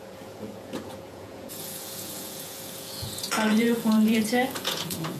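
Hot cooking oil in a nonstick kadai, quiet at first, then a steady faint sizzle from about a second in as an ingredient goes into the oil. A voice speaks briefly, loudly, about three seconds in.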